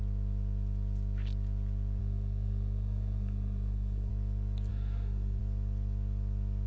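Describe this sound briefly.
Steady low electrical mains hum with its overtones, unchanging throughout, with a few faint clicks.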